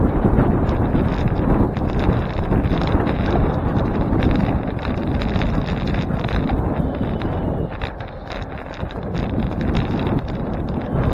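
Wind buffeting the microphone of a bicycle-mounted camera while riding, over a steady rumble of tyres on pavement, with frequent small rattles and knocks from bumps in the road. The noise eases a little about two-thirds of the way through.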